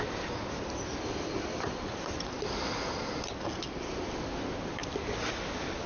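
Scattered light clicks and taps of small metal parts and tools being handled, about seven over the few seconds, with two close together a little past halfway.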